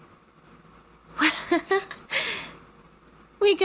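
A woman catching her breath, winded after running: a short, breathy voiced sigh about one and a half seconds in, then a long breath out. Her speech starts near the end.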